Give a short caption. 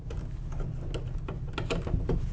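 Irregular small clicks and scrapes of a screwdriver turning a light switch's mounting screw into a plastic two-gang electrical box, with the metal switch strap knocking against the box, over a low steady rumble.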